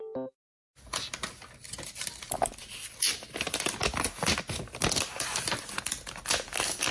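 Protective wrap being peeled off the back of a new iPad, with many quick, irregular crackles and rustles. The last notes of a soft piano tune fade out just before it starts.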